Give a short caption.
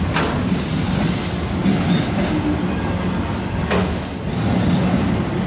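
Freight train of autorack cars rolling past at close range: a steady rumble of steel wheels on rail, with irregular clacks as the wheels cross rail joints.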